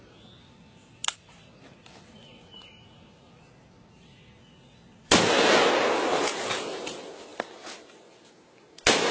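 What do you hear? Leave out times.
Stainless magnum revolver being loaded: small metallic clicks as cartridges go into the cylinder and it is closed.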